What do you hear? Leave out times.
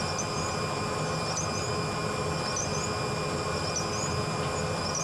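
Horizontal drag finishing machine running as it polishes rifle barrels.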